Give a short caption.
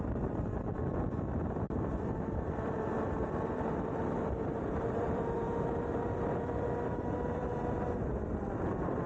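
Two-stroke racing kart engines running hard under race conditions, a continuous loud engine din.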